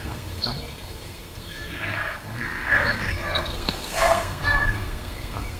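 Sheep and lambs bleating faintly, several short calls, the loudest about three and a half seconds in.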